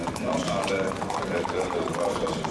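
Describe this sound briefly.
Racehorses walking on a hard path, their hooves clip-clopping in a quick, irregular patter, over a background of people talking.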